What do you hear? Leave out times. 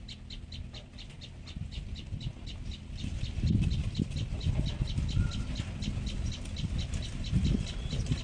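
A cooking fire being lit: dry kindling crackling with a fast run of small pops, and a couple of knocks as wood is handled.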